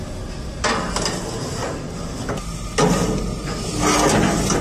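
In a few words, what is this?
baking tray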